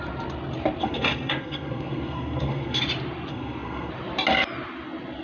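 Steel spoon clinking and scraping against an aluminium pressure cooker and a steel plate while curry is served: a handful of short, sharp clinks, the loudest two near the end.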